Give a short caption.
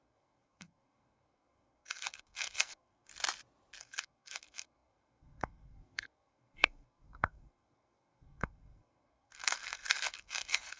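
Metal spatula scraping and digging crumbled pressed eyeshadow out of the metal pans of an eyeshadow palette.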